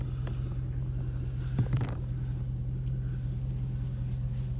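A vehicle engine idling steadily, with two sharp knocks close together about two seconds in.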